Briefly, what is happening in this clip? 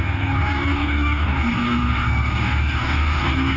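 Legend car's Yamaha four-cylinder motorcycle engine at racing speed, heard on board.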